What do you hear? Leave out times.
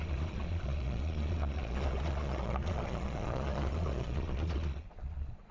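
Mountain bike rolling fast over rough trail.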